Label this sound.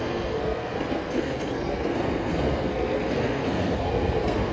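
steam train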